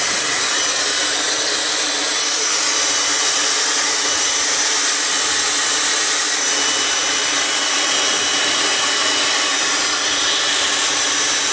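Dyson Supersonic hair dryer running steadily on medium fan and medium heat, blowing onto wet hair: an even rush of air with a thin, steady high-pitched whine over it.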